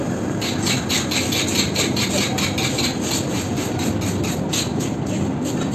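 Hand-held plastic fish scaler scraping scales off a long silver fish in quick rhythmic strokes, about five a second, over a steady low background noise; it pauses, then one sharper scrape comes near the end.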